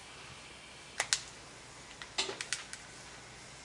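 Light clicks and handling noise from a GHD flat iron being picked up and clamped onto a strand of hair: two clicks just over a second in, then a quicker run of clicks around two and a half seconds.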